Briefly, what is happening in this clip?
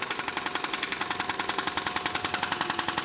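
Excavator-mounted hydraulic breaker hammering gunite pool concrete: a loud, fast, continuous rapid-fire pounding.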